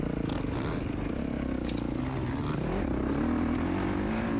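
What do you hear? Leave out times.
Dirt bike engine revving up and down as the bike is ridden along an off-road trail, the pitch rising and falling with the throttle and gear changes, heard from the rider's helmet over a steady rumble.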